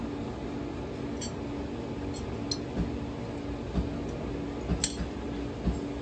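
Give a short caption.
A blacksmith's iron tongs and rods clinking against each other as they are handled, a few sharp clinks scattered through, over a steady low hum.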